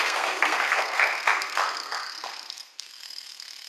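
Plastic dominoes toppling in a chain, a dense rapid clatter that dies away about two and a half seconds in.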